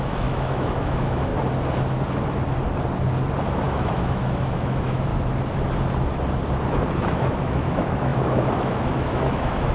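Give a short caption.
Wind buffeting the microphone over waves and surf.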